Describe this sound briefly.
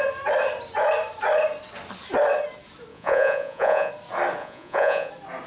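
Belgian Malinois puppies yapping and barking in play while tugging at a cloth.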